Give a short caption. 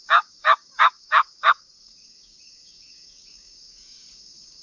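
Turkey hen yelping.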